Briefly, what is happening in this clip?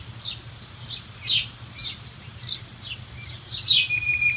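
Birds singing: a busy run of short high chirps.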